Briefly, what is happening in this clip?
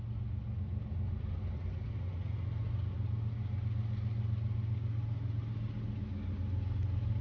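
Freight train passing: the diesel locomotives' steady engine rumble.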